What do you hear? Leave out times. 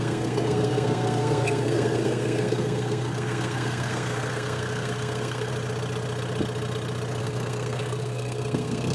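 Farmall M tractor's four-cylinder engine catching on a cold start and settling into a steady idle through its vertical exhaust stack.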